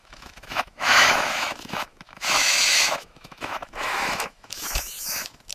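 Slow footsteps crunching and swishing through deep snow, four heavy steps about a second or more apart.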